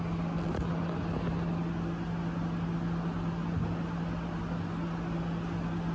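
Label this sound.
machine hum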